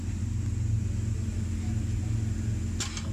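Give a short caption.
Pneumatic assembly machine cycling over a steady low hum.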